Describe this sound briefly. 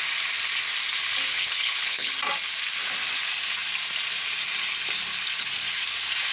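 Pork pieces frying in hot oil in a wok with onion and garlic.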